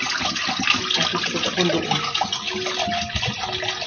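Water poured from a plastic bottle into an air cooler's water tank: a steady trickling, splashing flow.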